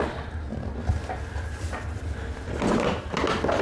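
Packing paper rustling and crinkling as hands dig through a cardboard shipping box, a short cluster of rustles starting about three seconds in.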